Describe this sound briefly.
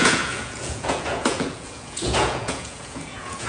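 A plastic pet carrier being handled on the exam table, clattering with several knocks.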